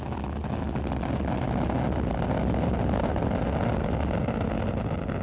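Rocket engine firing, a steady deep noise that dips briefly at the start and fades toward the end.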